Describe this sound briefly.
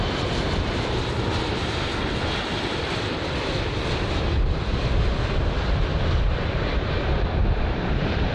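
Airbus A400M Atlas's four turboprop engines and eight-bladed propellers passing low overhead.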